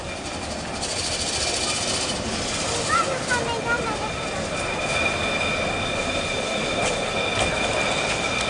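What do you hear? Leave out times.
Electric railcar of the Budapest cogwheel (rack) railway running along the track.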